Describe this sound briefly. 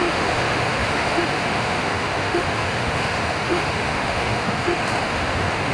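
Steady, even hiss of background noise.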